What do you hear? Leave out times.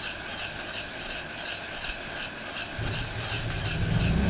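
Handheld heat gun blowing steadily into a metal pot while a spoon stirs green coffee beans, a continuous dry rattle and scrape of beans against the pot under the whir of the gun's fan.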